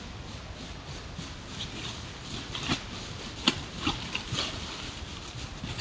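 Coyotes' footsteps in dry fallen leaves: a few scattered crunches and rustles over a steady hiss from the trail camera's microphone.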